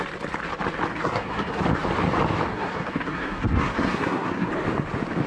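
Mountain bike rolling downhill over loose stones and then snow: a steady crunching rattle of the knobby tyres and the bike, with dull thumps from bumps about one and a half and three and a half seconds in.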